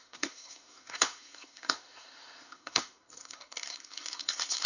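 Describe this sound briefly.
A Magic.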